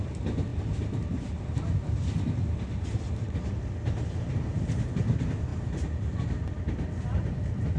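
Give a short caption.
Inside a suburban train's passenger car: the steady low rumble of the running carriage, with scattered clicks and rattles and passengers' voices murmuring in the background.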